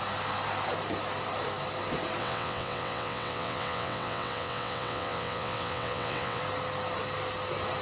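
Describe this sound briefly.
Numatic Hetty tub vacuum cleaner running steadily with a constant motor whine while its nozzle is worked over stair carpet. A few sharp knocks come from the nozzle bumping the steps.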